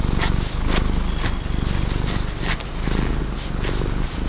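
Fingernails scratching and rubbing along thin knee-high fabric socks: a string of short, soft scratching strokes, a few a second, over a low steady rumble.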